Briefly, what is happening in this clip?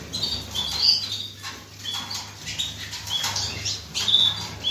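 A flock of domestic canaries flying loose, giving a busy, irregular stream of short high chirps and calls over the flutter of wings.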